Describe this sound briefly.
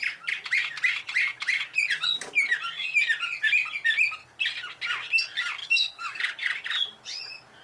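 Canary singing.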